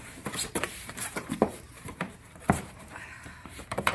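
Vinyl records and cardboard boxes being handled: scattered knocks, taps and rustles, with about three sharper knocks.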